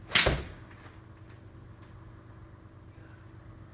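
A golf iron shot hit off a mat in an indoor simulator: one sharp crack of club on ball, followed at once by a low thud as the ball hits the impact screen. A steady low hum runs underneath.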